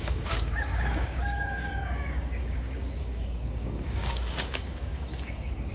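A rooster crows once, faintly, about half a second in, over a steady high-pitched insect drone. Two sharp clicks come later, the second the loudest sound.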